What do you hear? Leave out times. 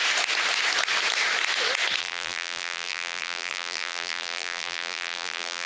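Audience applauding: many hands clapping together in a steady, sustained round.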